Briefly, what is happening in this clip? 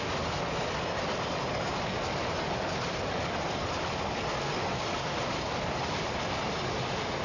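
A freight train of empty open steel wagons rolling steadily past, its wheels running on the rails.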